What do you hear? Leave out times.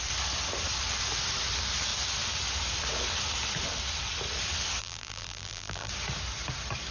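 Chicken pieces sizzling as they fry in hot oil in an earthenware pan, stirred with a wooden spatula.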